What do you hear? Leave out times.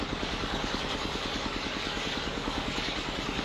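Engine of a homemade mobile circular sawmill running steadily with fast, even pulses while the saw blade cuts planks of waru wood as they are fed through.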